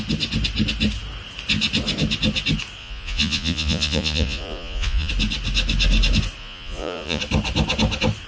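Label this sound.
scratchcard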